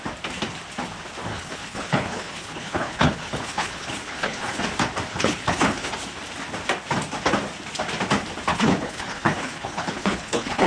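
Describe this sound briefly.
Large hailstones pelting down in a heavy hailstorm: a dense, unbroken clatter of irregular sharp impacts over the steady hiss of rain.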